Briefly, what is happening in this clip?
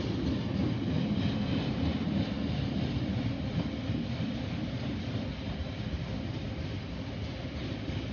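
Freight train's open box wagons rolling past: a steady rumble with wheel clatter and a few sharp clicks.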